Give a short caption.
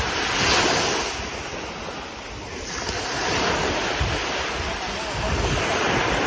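Small sea waves breaking and washing up a sandy beach.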